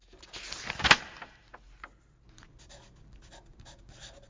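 Soft scratching and rustling over a steady low hiss, with one sharp, louder rustle about half a second in and a few faint ticks after.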